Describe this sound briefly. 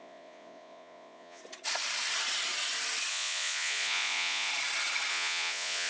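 Dremel rotary tool with a flex-shaft handpiece running at high speed, a small burr grinding into wood: a steady high whine over a hiss of cutting.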